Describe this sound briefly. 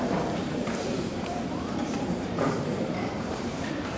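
Audience chatter: many voices talking at once, a steady babble with no single voice standing out.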